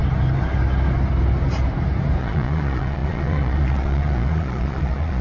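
Diesel engine of a large coach bus running with a steady low drone as it moves slowly along the road, amid general street traffic noise.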